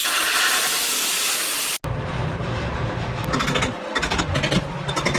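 Metal hand tools scraping and cutting into packed moulding sand. First a steady gritty scraping hiss, then, after an abrupt cut, several short bursts of scraping over a low hum.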